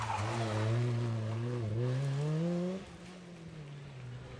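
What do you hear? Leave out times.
Rally cars on a tarmac special stage at full throttle, their engines revving hard with the pitch repeatedly climbing and dropping as each car approaches and passes.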